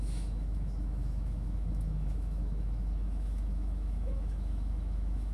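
Steady low rumble of a Melbourne suburban electric train running along the track, heard from inside the carriage. A short hiss comes about half a second in.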